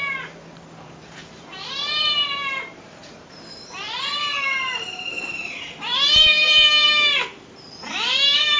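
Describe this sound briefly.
Tortoiseshell cat meowing over and over.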